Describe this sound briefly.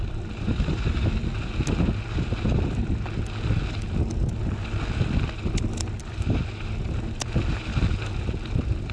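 Wind buffeting the microphone of a bike-mounted camera over the rumble of a Maxxis Minion DHR II 29x2.6 mountain-bike tyre rolling on gravel, with occasional sharp ticks.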